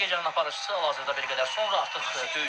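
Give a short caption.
Speech only: a man talking into a handheld microphone.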